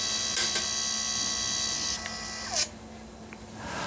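HP Sprocket pocket photo printer's feed motor whirring steadily, with two light clicks about half a second in. Near three seconds it winds down in a short falling tone and stops.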